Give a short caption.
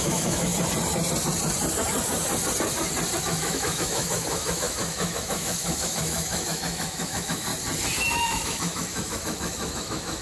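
Small steam tank engine pulling away with a train of carriages, its exhaust beating in a fast, loud rhythm that gradually fades as it draws off down the line.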